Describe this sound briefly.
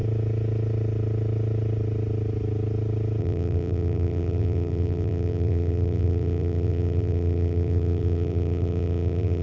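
Freshly rebuilt Yamaha R25 250 cc parallel-twin motorcycle engine running loudly at a steady, unchanging engine speed on its first test run after the rebuild.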